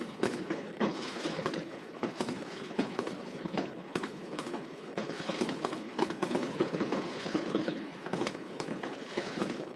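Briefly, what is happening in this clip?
Many fireworks going off at once.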